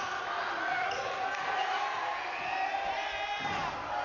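A basketball being dribbled on a hardwood gym floor during a game, with short sharp bounces over the voices of spectators and players in the gym.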